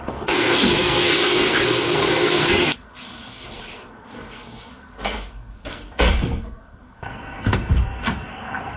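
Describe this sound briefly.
Scattered light clicks.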